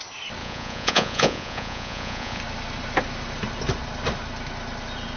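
Honda Acty kei truck's small three-cylinder engine starting about half a second in and settling into a steady idle, with a few sharp clicks over it.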